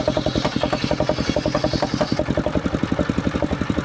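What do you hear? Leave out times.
Engine-driven mobile circular saw rig running steadily, its large blade ripping timber into beams.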